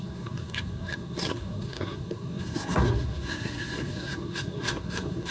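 Chewing a saltine cracker topped with a sardine: small crisp crunches scattered throughout, with one louder thump about three seconds in.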